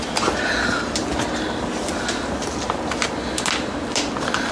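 Plastic wrapping on a package of sausage being cut and pulled open, heard as faint crinkling and a few sharp small clicks, the loudest ones near the end.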